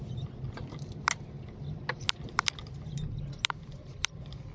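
Inside a car driving on a sandy track: a steady low drone of engine and tyres, with scattered sharp clicks about half a dozen times.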